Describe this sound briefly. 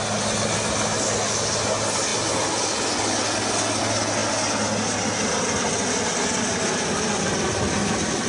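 Westland Sea King Mk42 helicopter flying with a vehicle slung beneath it: the steady chop of the main rotor over the whine of its twin turboshaft engines, loud and unbroken.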